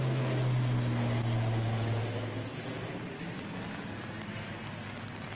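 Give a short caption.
ATR 72-600 turboprop airliner passing low overhead on its climb after takeoff: the drone of its twin Pratt & Whitney Canada PW127-series turboprops and six-bladed propellers.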